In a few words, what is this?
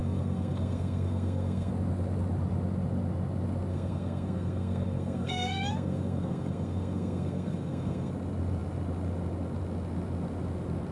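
cat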